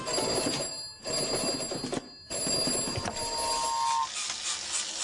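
Rapid bell ringing in several bursts broken by short pauses, with a brief whistle-like tone about three and a half seconds in.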